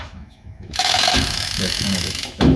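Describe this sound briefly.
Winch mechanism of a missile-loading trolley being worked to hoist an RBS-15 anti-ship missile onto a Gripen wing hardpoint.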